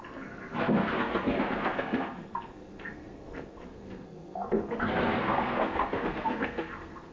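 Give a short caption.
A crow bathing in shallow bathtub water, beating its wings to splash.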